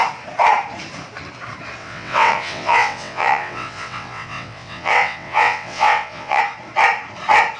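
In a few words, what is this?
dog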